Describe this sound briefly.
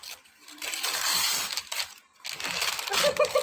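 Wrapping paper and tissue paper crinkling and rustling in three bouts as parcels are pulled out of a cardboard box.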